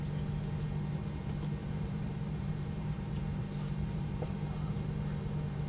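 Steady cabin noise of a McDonnell Douglas MD-90 on the ground with its rear-mounted IAE V2500 turbofans at idle: a strong even low hum under a constant rush of air, with a faint tick or two.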